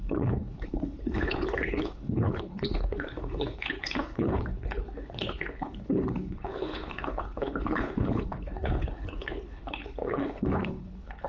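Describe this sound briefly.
Close-miked slurping and swallowing of a green drink sipped from a glass, an irregular run of short wet sips, gulps and mouth clicks.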